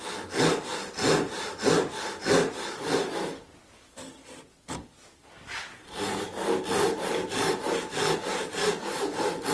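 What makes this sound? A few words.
handsaw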